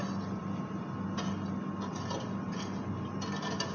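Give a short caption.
A metal spoon stirring milk in an aluminium pot, scraping and clinking against the pot now and then, over a steady low hum.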